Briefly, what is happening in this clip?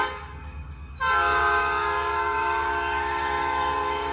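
Diesel locomotive's multi-note air horn sounding the grade-crossing pattern for an approaching train.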